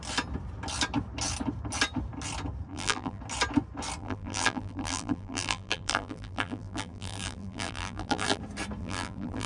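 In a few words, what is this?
ratchet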